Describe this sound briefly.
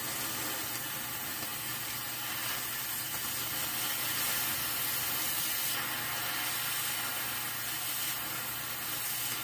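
Oxy-fuel cutting torch hissing steadily as it cuts through a rusted exhaust pipe.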